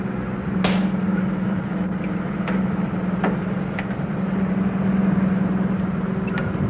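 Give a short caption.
Box truck's engine running at steady road speed, a continuous drone.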